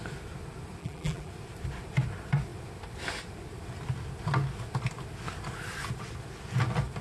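A laptop's bottom-panel retaining clips clicking loose as the panel is pried off by hand. A few short sharp clicks, the strongest a little over two seconds in, come between softer rubbing of fingers on the case.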